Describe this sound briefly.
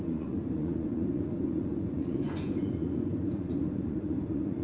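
Steady low roar of running forge-shop equipment, with half a dozen light, scattered metallic clinks as hot steel bars are handled.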